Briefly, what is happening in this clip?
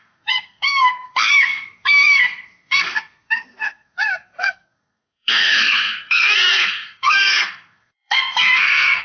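Chimpanzee calling.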